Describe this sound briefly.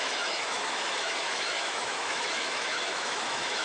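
A train of passenger coaches on an express hauled by an electric locomotive, running past at speed.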